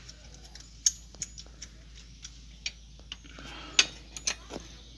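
Sharp metallic clicks and clinks, a handful spread over several seconds, from a 10 mm L-shaped wrench working the exhaust header nuts at a motorcycle's cylinder head.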